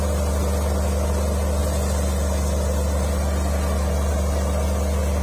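Tractor-driven Sharif wheat thresher running while it threshes wheat, the tractor engine and the thresher's spinning drum making a steady, unbroken drone.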